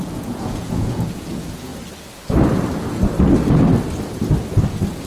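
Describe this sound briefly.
Steady rain with rolling thunder.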